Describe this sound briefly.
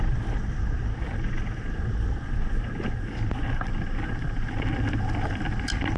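Muffled underwater ambience.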